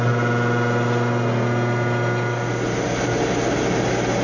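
Ninja Foodi multicooker running on Air Crisp: its fan and heater give a steady hum with a whine above it. About halfway through, the whine drops away and the sound turns to a rougher, noisier whir.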